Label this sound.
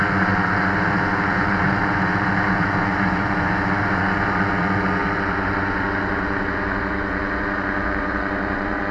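paramotor engine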